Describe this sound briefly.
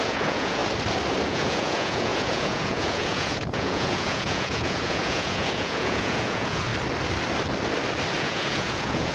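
Steady wind rushing over the microphone of a camera riding in a moving vehicle, with road and traffic noise beneath it.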